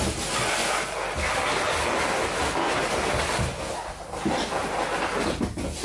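Inflated latex balloons being handled and pressed together, rubbing and rustling irregularly with a few soft knocks.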